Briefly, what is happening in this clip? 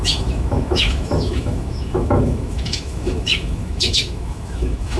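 Eurasian tree sparrows chirping at a seed feeder.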